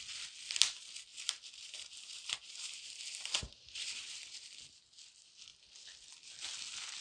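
Packaging being torn open and crinkled by hand: a steady rustling with a few sharp clicks and snaps scattered through it.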